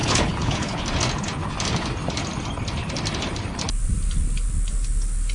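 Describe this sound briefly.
A pickup pulling an old canoe trailer along a gravel drive, the trailer clattering and rattling and fading as it goes.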